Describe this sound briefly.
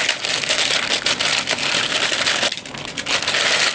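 Plastic instant-noodle packets crinkling loudly as hands handle them and tear them open. The crinkling comes in long stretches broken by short pauses.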